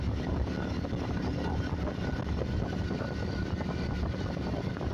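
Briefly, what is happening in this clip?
Passenger train running at speed over a railway bridge, heard from inside the carriage: a steady, loud rumble of wheels on rails and rushing air, with a few faint steady whining tones above it.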